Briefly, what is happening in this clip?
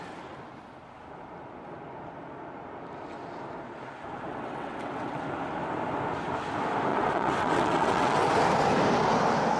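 An SUV driving past on a wet road, its tyres hissing on the wet surface.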